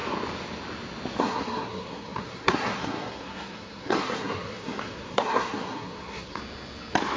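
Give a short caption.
Tennis rally on an indoor court.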